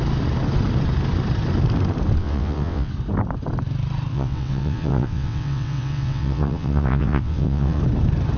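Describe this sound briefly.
Motorcycle engine running at a steady cruise.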